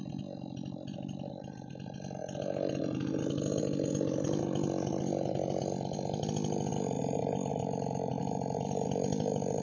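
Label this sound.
chainsaw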